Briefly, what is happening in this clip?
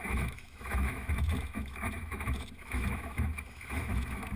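Water rushing and splashing along the hull of an Optimist sailing dinghy under way, with wind buffeting the microphone in uneven gusts.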